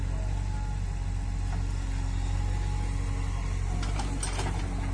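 JCB 3DX backhoe loader's diesel engine running steadily as the arm works. About four seconds in, a few knocks as clods of soil drop from the bucket into the trolley.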